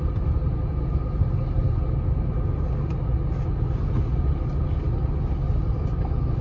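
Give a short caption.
Steady low rumble of a car running, heard from inside the cabin, with the air conditioning on.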